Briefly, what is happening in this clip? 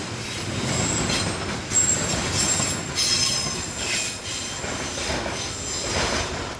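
Container freight train wagons rolling past on a curve, wheels squealing against the rails with a steady run of clacks over rail joints.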